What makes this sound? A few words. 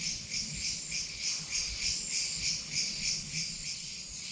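insects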